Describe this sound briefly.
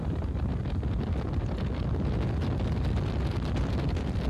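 Tohatsu 90 hp outboard motor running steadily at high speed, driving an aluminium jon boat, with wind buffeting the microphone and water rushing past the hull.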